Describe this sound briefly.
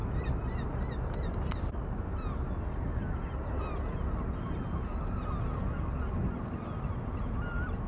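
A flock of birds calling, many short calls repeated rapidly, over a steady low rumble.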